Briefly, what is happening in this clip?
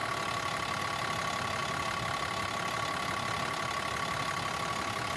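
International DT466 7.6-litre inline-six diesel engine of a 2003 International 7400 dump truck idling steadily.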